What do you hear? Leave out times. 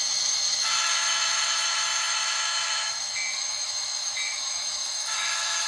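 Bachmann N-scale SD45's onboard DCC sound decoder playing through its small speaker.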